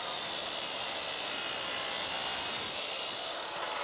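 Power miter saw running at full speed, its blade cutting through a length of crown molding in a compound miter cut. Loud and steady throughout.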